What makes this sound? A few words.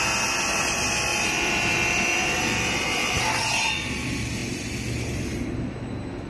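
circular saw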